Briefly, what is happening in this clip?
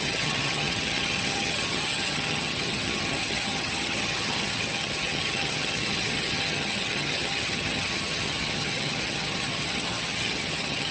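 Steady din of machinery running on a cabinet panel factory floor: processing lines and dust-extraction ducting, with a few faint steady hums running through the noise.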